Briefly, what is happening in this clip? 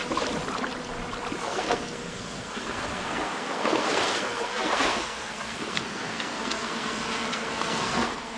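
A boat's engine running with a steady hum while water rushes and splashes along the hull, swelling louder a few times.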